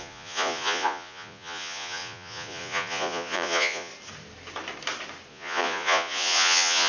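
Paper and packaging being handled: instruction sheets rustling and a cardboard insert scraping against a clear plastic clamshell, with short crackles and taps. A longer sliding rustle comes near the end.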